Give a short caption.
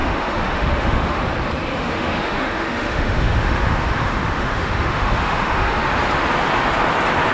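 Boeing 787 airliner on final approach.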